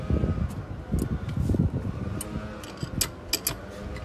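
A low rumble, with a series of sharp metallic clinks in the last second and a half: a steel spanner knocking against the metal trailer hitch arm of a small electric bike.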